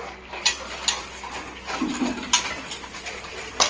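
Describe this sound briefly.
Irregular light clicks and taps from rows of occupied bird cages, caged birds hopping on the bars and knocking at the plastic feed cups.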